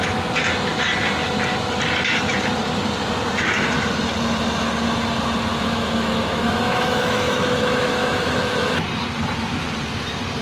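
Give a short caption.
Hyundai 220-9 crawler excavator's diesel engine running steadily with hydraulic whine.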